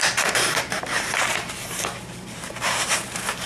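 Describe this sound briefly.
A stack of US $50 and $20 paper bills being handled and counted by hand.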